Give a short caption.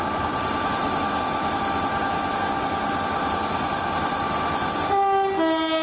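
Diesel trains at a station platform, running steadily with a held whine.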